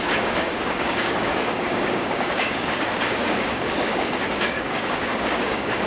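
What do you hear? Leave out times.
Long freight train of container wagons rolling past at steady speed, its wheels clattering on the rails without a break.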